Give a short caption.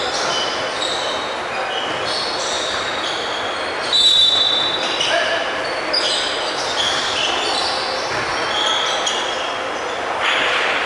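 Indoor basketball game: sneakers squeaking on the hardwood floor and the ball bouncing, with players' voices.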